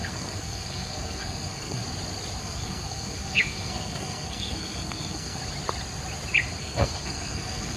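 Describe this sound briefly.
Steady drone of insects, several high pitches held without a break. A few short sharp chirps and clicks break through it.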